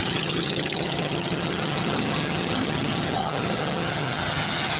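Motorcycle engines running as bikes ride past in a procession, with one rising in pitch about a second in. The sound eases off a little after about three seconds.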